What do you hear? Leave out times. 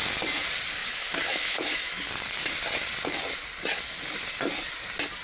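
Green beans and peas sizzling in hot oil in a steel kadhai.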